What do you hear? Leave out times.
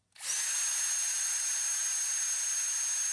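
Bosch HDH181 18V brushed cordless hammer drill/driver running free with no bit or load, worked in repeated trigger pulls.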